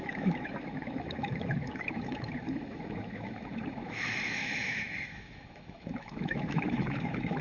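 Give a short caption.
Water noise picked up by an underwater camera: a muffled, uneven rush.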